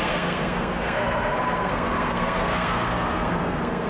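Ice hockey rink ambience during play: a steady hum of arena noise with faint distant voices, and a couple of short scraping sounds near the start and about a second in, typical of skates or sticks on the ice.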